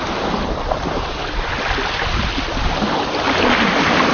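Small waves lapping and sloshing, with wind noise: a steady wash of water sound that swells a little near the end.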